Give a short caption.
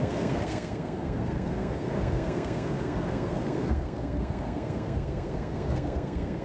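Sea surf washing against a rocky shore in a steady rush, with wind buffeting the microphone.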